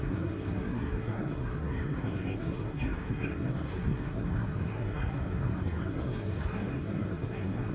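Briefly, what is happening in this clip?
Steady low rumble of indoor airport terminal background noise.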